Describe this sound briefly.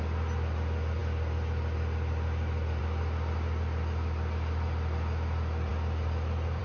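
2002 Dodge Ram pickup's engine idling steadily, heard from inside the cab near the pedals, with a strong low hum that does not change.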